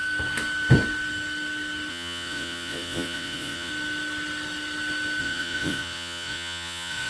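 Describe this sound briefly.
Low, steady electrical hum with a thin high whine, broken by a few faint clicks and knocks.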